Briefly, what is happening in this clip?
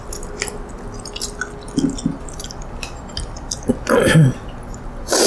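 Close-miked eating sounds: small wet mouth clicks and chewing.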